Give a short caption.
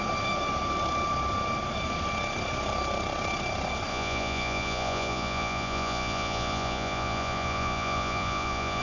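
McDonnell Douglas MD-900 Explorer helicopter running on the ground before take-off, its twin Pratt & Whitney PW207E turboshaft engines giving a steady high turbine whine over the rushing noise of the turning rotor.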